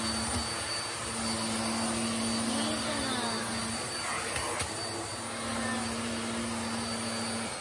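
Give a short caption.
Freshly repaired old Mitsubishi vacuum cleaner running with a steady rushing suction noise and a hum that comes and goes.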